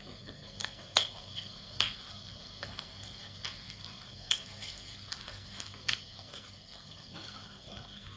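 Chewing fried, cornstarch-coated chicken: faint mouth sounds with a few sharp crunches and clicks, the loudest about a second in, over a faint low hum.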